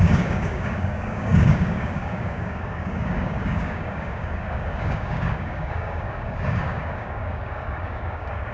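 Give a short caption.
Loaded trash cars of a freight train rolling past, wheels clacking and rumbling on the rails.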